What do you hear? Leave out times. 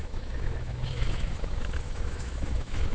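A low rumble under faint rustling and a few light ticks from spider plant leaves and potting sand as the plant is gripped and lifted by hand.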